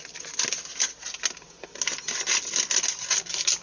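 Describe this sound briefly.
Plastic food packaging crinkling and tearing in repeated irregular bursts, with scattered clicks and knocks as it is handled and opened.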